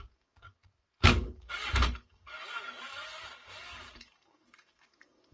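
Small cordless electric screwdriver backing out the fine-threaded screws that hold a fan-controller circuit board, its motor whirring steadily for about two seconds. Two loud clacks come before it, about a second and a half and one and a half seconds in, with a few light clicks before those.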